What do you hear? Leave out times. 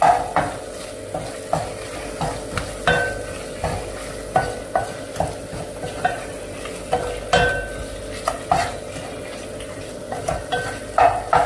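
Wooden spoon stirring rendang spice paste and leaves in a stainless steel Saladmaster pot: irregular knocks and scrapes against the pot, some ringing briefly, over a faint sizzle of the paste frying in a little oil.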